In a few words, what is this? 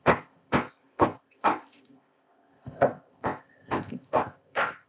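mallet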